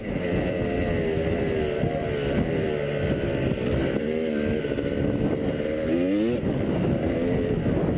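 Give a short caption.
Dirt bike engine running under way over sand, the revs rising and falling as the rider works the throttle and gears.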